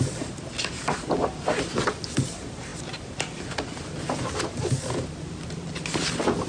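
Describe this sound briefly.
Glossy pages of a thick photo magazine being turned by hand: a string of soft, irregular paper flicks and rustles.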